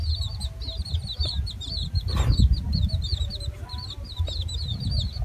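A brood of chicks peeping continuously, many short, high, arching peeps overlapping several times a second. A low rumble runs underneath, and a brief rustle comes about two seconds in.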